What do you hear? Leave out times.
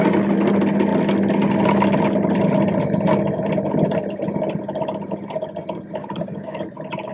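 Drill press motor running while a twist bit drills through a small wooden crank-handle arm, with a steady hum.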